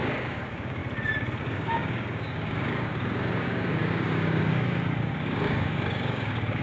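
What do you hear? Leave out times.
Vehicle engine running under way, with steady road noise.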